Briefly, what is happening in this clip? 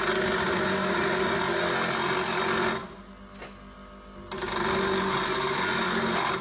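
Bench grinder running steadily.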